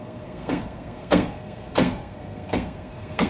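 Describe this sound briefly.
Cast-iron pot clunking and knocking against a metal oven door as it is rubbed with oil for seasoning and handled.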